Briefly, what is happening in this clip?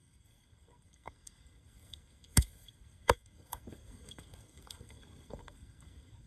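Meat cleaver chopping the claw tips off raw chicken feet on a thick round wooden chopping board.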